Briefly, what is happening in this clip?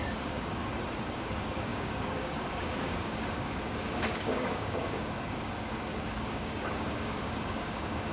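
Steady rumbling drone of a large industrial workshop hall's machinery.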